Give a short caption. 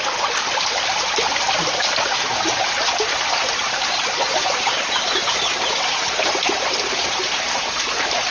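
Spring water trickling down a mossy rock face into a shallow pool, a steady splashing with scattered drips.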